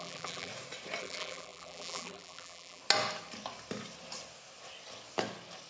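Steel spoon stirring and scraping thick spiced onion-tomato masala around a stainless pressure cooker, with a light sizzle of the masala frying in oil. Sharp scrapes come just after the start, about three seconds in (the loudest) and again near the end.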